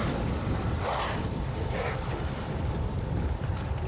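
Killer whales surfacing and exhaling: three short, breathy blows about a second apart, over a steady low rumble of boat and wind noise.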